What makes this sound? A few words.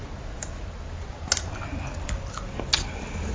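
chewing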